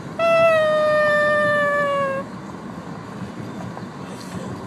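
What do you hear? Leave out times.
A young woman wailing as she cries, in two long drawn-out cries.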